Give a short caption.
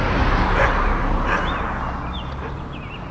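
A dog barking in short, separate barks.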